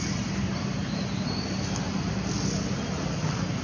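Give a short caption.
Steady low outdoor background rumble.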